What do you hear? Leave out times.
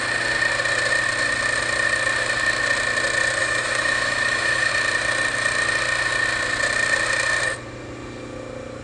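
Bench grinder running with a steady hum.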